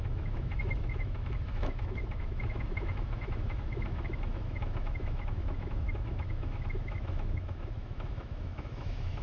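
Steady wind buffeting the microphone and tyre rumble on a concrete lane from a moving bike, with faint short high chirps scattered through.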